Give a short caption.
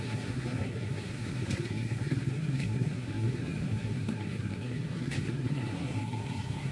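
Motorcycle engines running close by, a steady low rumble.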